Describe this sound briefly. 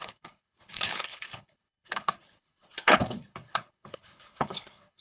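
Plastic wrapping crinkling and tearing in long bursts as a block of cheese is unwrapped.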